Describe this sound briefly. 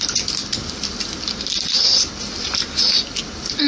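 Wet eating sounds of marinated black tiger prawns being shelled by hand and eaten.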